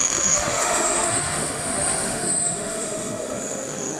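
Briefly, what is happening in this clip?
Miniature gas turbine of a radio-control model jet running on the ground: a loud steady rush with a high whine that slowly rises and falls in pitch several times as the throttle is worked.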